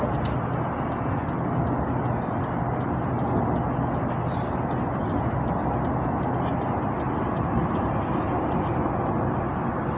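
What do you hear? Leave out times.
Steady road and engine noise heard inside the cabin of a moving car, with faint light ticks scattered through it.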